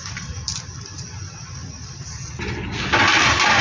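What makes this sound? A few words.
knife chopping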